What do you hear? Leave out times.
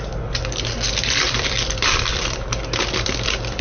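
Foil trading-card pack wrappers being torn open and crinkled by hand, in irregular rustling bursts.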